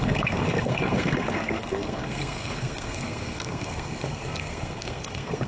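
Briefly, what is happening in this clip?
Scuba diver's regulator breathing heard underwater.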